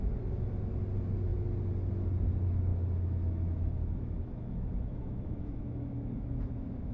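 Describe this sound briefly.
Running sound inside a JR West 201 series thyristor-chopper electric train as it slows for a station under its regenerative brake.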